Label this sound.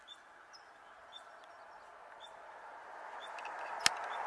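vehicle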